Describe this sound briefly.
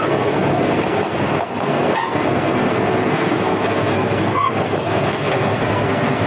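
Japanese KiHa diesel railcar running, heard from inside at the bellows gangway between two cars: a loud, steady running noise with a low engine hum, broken by scattered sharp clicks of the wheels over rail joints.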